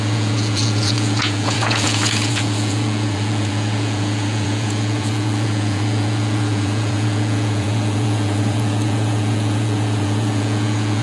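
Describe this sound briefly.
Steady low machine hum.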